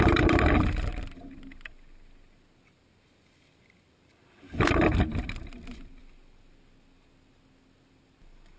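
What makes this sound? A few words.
bicycle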